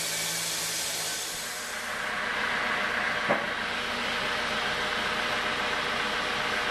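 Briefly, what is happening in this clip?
Homemade band sawmill blade ripping through a teak log.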